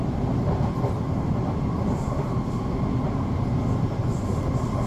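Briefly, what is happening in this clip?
Cabin noise inside an SMRT C651 electric train running at speed.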